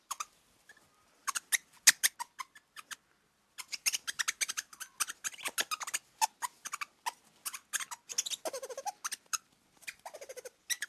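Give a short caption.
Lemur calling in rapid, high-pitched squeaky chirps that come in quick clicking runs, broken by short pauses, with a few lower, shorter calls mixed in.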